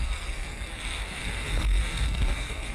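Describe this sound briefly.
Water splashing and rushing along a sea kayak's hull as it is paddled through choppy water.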